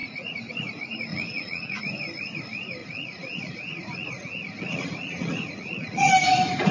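Level-crossing warning signal warbling steadily, rising and falling about two and a half times a second. Near the end the approaching VL80S electric locomotive sounds a short, loud horn blast, and its train's low rumble builds.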